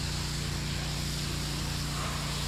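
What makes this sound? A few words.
fire hose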